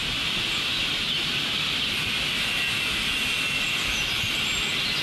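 Steady outdoor background noise: a low rumble with small bumps and a higher steady hiss, with a few faint, short, high bird chirps in the middle. The herons make no call.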